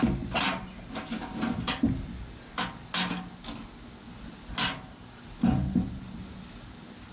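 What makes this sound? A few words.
metal tools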